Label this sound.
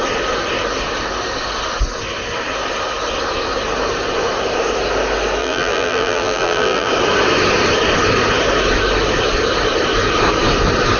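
hair dryer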